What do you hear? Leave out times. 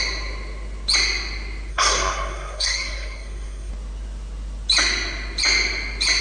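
Peregrine falcon giving a string of short, sharp calls inside the nest box, about sixteen in all at uneven spacing, some in quick pairs, each trailing off briefly.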